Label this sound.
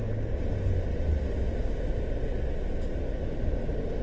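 car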